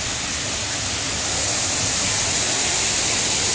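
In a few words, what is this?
rushing water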